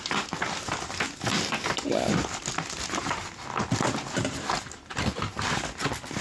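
Plastic packaging crinkling and rustling in irregular crackles as a wrapped playmat is handled and unwrapped.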